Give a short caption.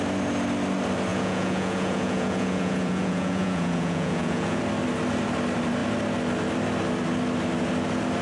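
Dodge Ram pickup's engine running under load at fairly steady revs as the truck crawls through deep mud.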